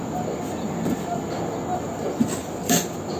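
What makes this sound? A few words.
box lid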